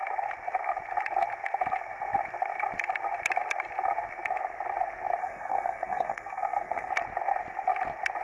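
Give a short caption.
Mountain bike riding a wet, muddy trail in heavy rain, heard from a camera mounted on the bike: a steady rushing of rain, wind and tyres with many small clicks and rattles.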